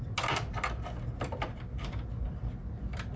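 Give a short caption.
Light metal clicks and taps of hand work on a computer case's PCI slot screw and bracket as the screw is taken out. A few sharper clicks stand out.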